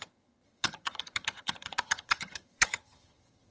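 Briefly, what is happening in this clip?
Fast typing on an Apple IIgs keyboard with tactile, non-clicky SMK switches.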